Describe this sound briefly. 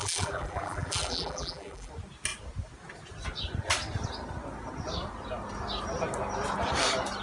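Birds chirping.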